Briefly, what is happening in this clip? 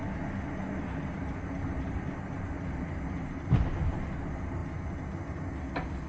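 Cabin sound of a Class 465/9 Networker electric multiple unit slowing into a station: a steady running rumble that gradually dies away.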